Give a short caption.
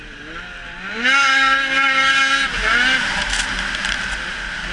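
Ski-Doo snowmobile engine running hard at racing speed.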